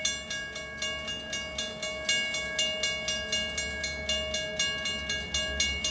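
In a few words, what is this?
train horn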